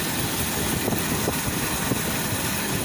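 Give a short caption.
A motor vehicle's engine running steadily as it travels along a road, with road and wind noise around it.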